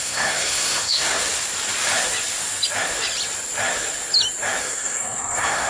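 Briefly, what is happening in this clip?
Nature ambience of a forest: a steady background hiss with scattered short, high bird chirps, about half a dozen single calls spread through.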